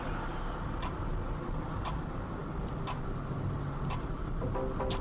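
Steady, loud engine and road noise inside a moving car's cabin, with a faint tick about once a second.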